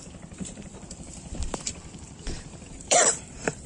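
A man coughing twice, about three seconds in and again just under a second later. A few faint knocks come before the coughs.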